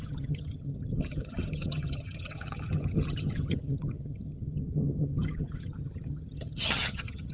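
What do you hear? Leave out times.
Shallow muddy water sloshing, trickling and splashing around people wading chest-deep and feeling along the bottom by hand, with water tipped out of a metal basin.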